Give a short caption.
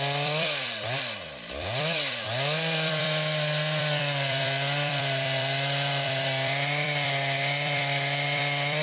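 Large professional two-stroke chainsaw running at high revs, cutting through wood under steady load. The throttle is eased off and opened up again a few times, the pitch dropping and climbing back.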